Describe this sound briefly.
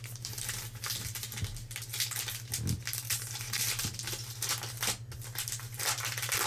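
Foil wrapper of a Panini football card pack being torn open and crinkled by hand.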